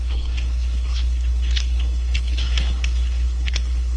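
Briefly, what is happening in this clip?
Close-miked chewing of chewy tteokbokki rice cakes: many small, irregular wet mouth clicks and smacks over a steady low hum.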